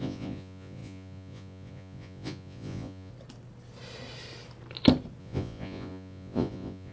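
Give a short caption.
Fingernails picking and scratching at a sticker on a mixer's painted top plate: scattered small clicks and scrapes.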